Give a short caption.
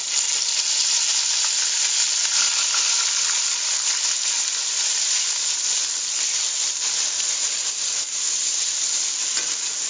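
Onion paste sizzling in hot oil with whole spices in a nonstick pot while a wooden spoon stirs it.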